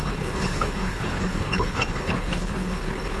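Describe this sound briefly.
Diesel engine of a Hepco HLB95B backhoe loader idling steadily, heard from inside the operator's cab, with a few faint light clicks.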